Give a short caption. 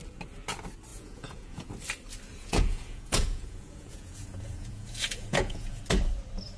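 Plastic door sill trim of a Hyundai Verna being pressed and knocked into place by hand.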